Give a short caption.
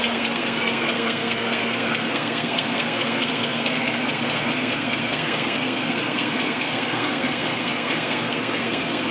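XY-OQ-7000K double-deck automatic serviette folding machine running at production speed: a steady, rapid mechanical clatter over a constant hum.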